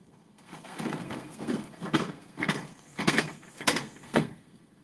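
Aluminium sliding door being shoved along its track in jerks, rollers and track scraping and squealing in a series of rough strokes that grow louder, the sharpest three near the end. The sign of worn or corroded rollers and track.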